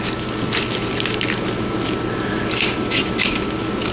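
Sharp scissors snipping through raw pancreas meat: a few quiet, short cuts at irregular intervals, the clearest two about three seconds in.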